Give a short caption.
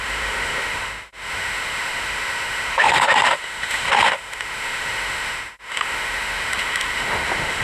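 Electric airsoft rifle firing short full-auto bursts of rapid clicks.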